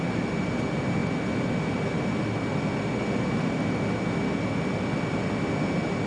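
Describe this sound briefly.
Cabin noise of an MD-80 (Super 80) descending on approach: the rear-mounted Pratt & Whitney JT8D turbofans and rushing airflow make a steady roar with a constant high-pitched whine over it.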